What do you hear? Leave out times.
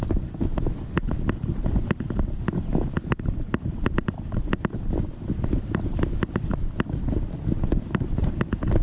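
A hiker's footsteps on a dirt trail heard through an action camera clipped to a backpack chest strap.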